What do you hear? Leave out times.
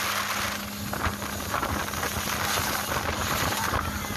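Sea Ray motorboat under way, its engine running with a steady low hum, mixed with the rush of water past the hull and wind on the microphone.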